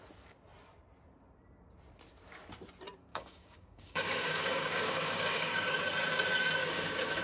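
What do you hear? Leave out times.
Pen strokes scratching across a plywood sheet, in short irregular runs.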